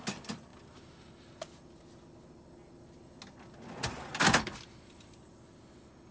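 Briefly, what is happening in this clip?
Several sharp knocks and thuds inside a truck cab over a steady low hum.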